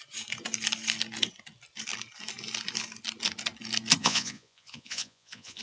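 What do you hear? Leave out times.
Computer keyboard being typed on, keystrokes clicking in quick runs with short pauses between, over a faint low hum.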